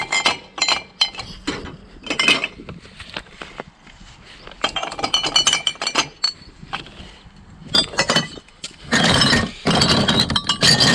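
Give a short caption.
Empty glass beer and liquor bottles clinking and knocking against each other as they are put into a crate already full of bottles.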